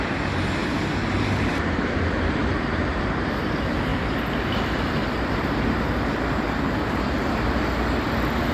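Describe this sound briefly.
Steady city road traffic on a multi-lane avenue: cars and motorcycles passing, their engine rumble and tyre noise blended into one continuous wash.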